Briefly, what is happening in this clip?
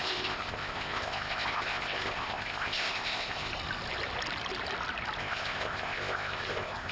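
Water running steadily through a Gold Hog sampling sluice, rushing and gurgling over the mat.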